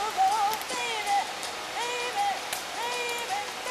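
Campfire crackling and popping as the flames burn. Over it comes a series of short, high, whistle-like notes, several rising and then holding steady, whose source is unclear.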